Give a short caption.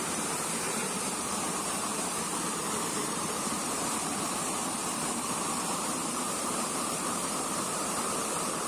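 Loud, steady rush of creek water pouring over rocks.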